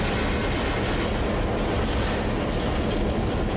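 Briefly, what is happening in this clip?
Class 661 (EMD G16) diesel-electric locomotive running along the track, heard at the cab window: the steady drone of its two-stroke EMD diesel engine mixed with wheel-on-rail rumble.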